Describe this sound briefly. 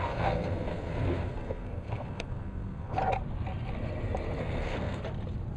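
Märklin Maxi gauge 1 model steam locomotive running along its track: a steady mechanical running sound with a handful of sharp clicks from the wheels and rails.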